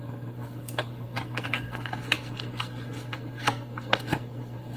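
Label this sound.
spatula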